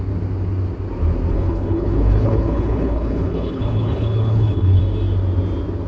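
A low rumble that swells about a second in and then holds steady, with faint high steady tones over it in the second half.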